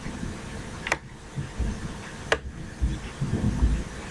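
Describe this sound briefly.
Four sharp single computer-mouse clicks, two close together at a time, over a low, uneven rumble with irregular thumps.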